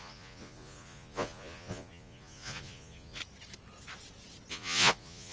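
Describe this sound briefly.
Fibrous husks of young green coconuts tearing and crunching as they are forced onto an upright husking blade and pried apart.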